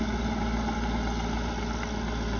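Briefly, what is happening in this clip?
Heavy construction machine's diesel engine running steadily.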